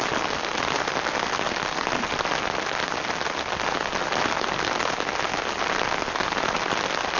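Heavy rain falling on the fabric canopy of a fishing brolly, a dense, steady patter of many small drop hits.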